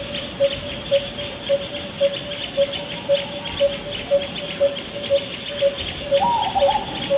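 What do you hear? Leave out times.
Outdoor animal calls.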